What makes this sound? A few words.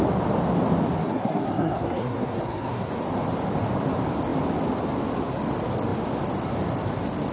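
insect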